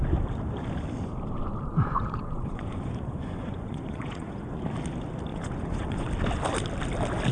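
Ocean water sloshing and lapping right at the microphone as it rides the swell at the surface, with wind on the microphone. The splashing grows busier near the end.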